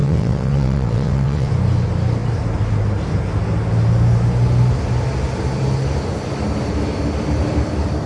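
Low, steady engine rumble of a passing motor vehicle, its pitch wavering slightly as it goes.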